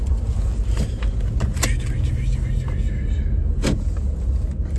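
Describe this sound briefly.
Car engine running, heard from inside the cabin as a steady low rumble and hum.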